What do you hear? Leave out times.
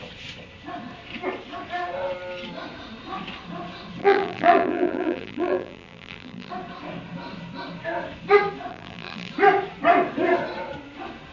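Animal calls.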